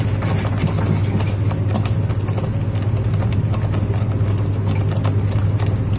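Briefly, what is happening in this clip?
Thick tomato-based butter chicken gravy simmering in a pan, its bubbles breaking in irregular small pops and clicks over a steady low hum.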